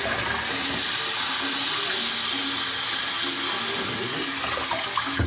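Kitchen tap running onto a mackerel as it is rinsed and rubbed clean by hand in a sink: a steady splashing hiss of water. Near the end there is a dull thump and the running water stops.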